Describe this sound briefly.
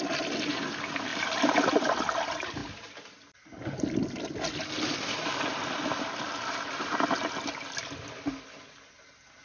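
A toilet flushing again and again with cereal in the bowl: several separate stretches of rushing, gurgling water, each starting and stopping abruptly.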